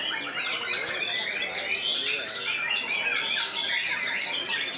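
Several white-rumped shamas singing at once in competition, a continuous tangle of overlapping whistles, glides and rapid chattering trills.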